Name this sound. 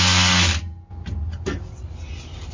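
power ratchet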